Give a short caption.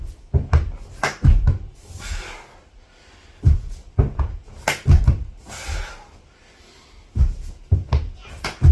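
Burpees on a wooden floor.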